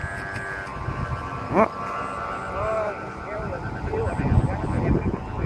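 Bamboo flutes on Vietnamese flute kites (diều sáo) sounding in the wind: several steady whistling tones held together.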